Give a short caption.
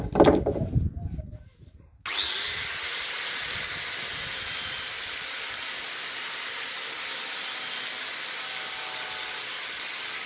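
A few hacksaw strokes on wood.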